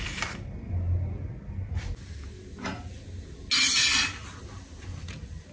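Short scraping and rustling noises of a metal spatula and flatbread being handled on a cast iron pan. There is one brief burst at the start, a faint one about two and a half seconds in, and the loudest, about half a second long, around three and a half seconds in.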